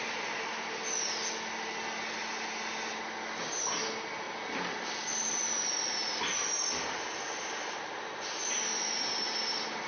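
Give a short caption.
Terrazzo floor tile making machine running, a loud, steady mechanical noise with a faint hum.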